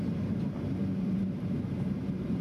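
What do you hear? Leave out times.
Boeing 737-800 cabin noise from a seat over the wing: the CFM56-7 engines and the airflow in a loud, steady drone on the final moments of the approach.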